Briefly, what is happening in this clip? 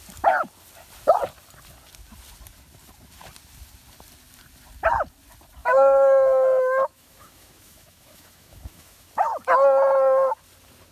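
A hound giving mouth on a track.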